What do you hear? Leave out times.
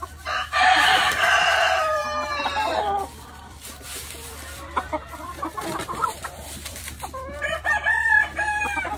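Gamefowl roosters crowing, four loud drawn-out crows spread through the stretch, with quieter clucking and calls from the flock between them.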